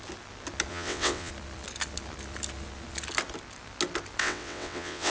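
Irregular sharp clicks and clatters, about a dozen, over a steady hiss. A low hum under the hiss stops a little past halfway.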